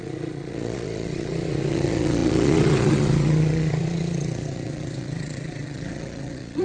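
Engine of a passing motor vehicle, growing louder to a peak about three seconds in and then fading away.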